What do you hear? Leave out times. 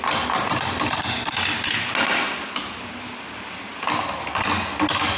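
Marbles rolling and clattering through a balsa-wood marble run's wheel pockets and runways.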